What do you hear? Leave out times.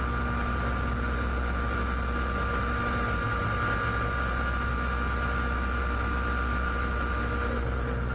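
Laydown enduro racing kart's engine running flat out at a steady high pitch, heard on board.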